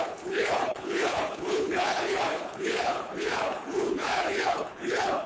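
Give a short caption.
Large crowd of supporters chanting loudly in unison.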